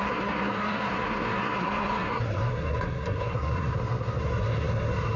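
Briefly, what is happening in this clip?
Big John 65-inch tree spade truck running, its engine and hydraulics working steadily as the spade blades are driven into hard ground full of rocks and roots.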